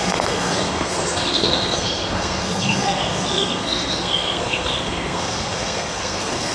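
Small birds chirping and singing over steady background noise and a low hum, with a couple of sharp clicks just after the start.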